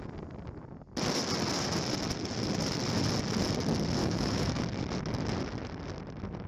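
Motorcycle riding noise picked up by a bike-mounted camera. About a second in, it jumps suddenly to a loud, rough rushing noise of engine and wind on the microphone, which holds for several seconds and fades near the end.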